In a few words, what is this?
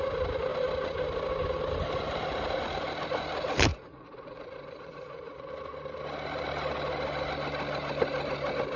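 RC crawler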